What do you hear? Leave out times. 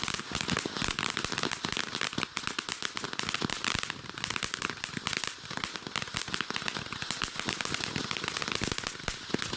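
Chico Chico ground firework fountain burning.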